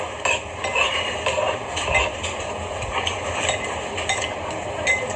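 Eating sounds from a bowl of tempura udon: chopsticks and a spoon making many small clicks against the bowl, with chewing.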